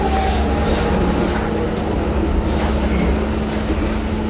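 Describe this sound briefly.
Interior ride noise of a New Flyer DE60LF articulated diesel-electric hybrid bus under way: a steady low drone and rumble with a constant hum, and a few faint brief whines.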